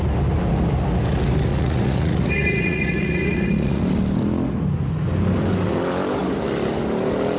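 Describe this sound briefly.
Heavy road traffic: car, bus and motorcycle engines running close by, with several short horn toots.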